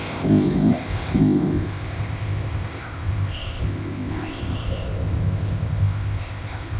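Road traffic: vehicle engines running with a steady low rumble, and short car-horn toots at the start and a couple of times again about halfway through.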